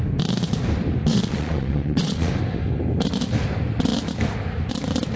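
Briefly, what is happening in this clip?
Daytime fireworks.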